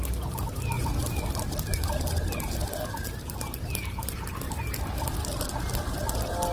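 Short falling bird calls repeating about once a second over a low steady rumble, with faint clicks of keyboard typing.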